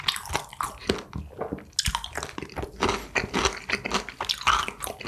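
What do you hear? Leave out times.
Close-up chewing and crunching of honey-glazed fried chicken.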